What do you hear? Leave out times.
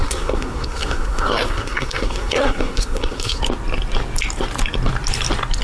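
Close-miked eating of durian flesh through a clip-on microphone: irregular mouth clicks and smacks as bites are taken and chewed.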